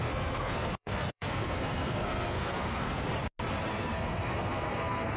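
Steady, loud rushing hiss like static, with no tone in it. It is broken by short dead-silent gaps: two in quick succession about half a second in, and one more a little past the middle.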